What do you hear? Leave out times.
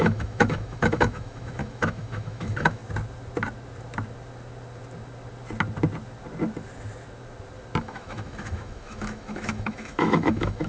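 Scattered clicks and light knocks from hands working on a wooden cabinet, over a steady low hum.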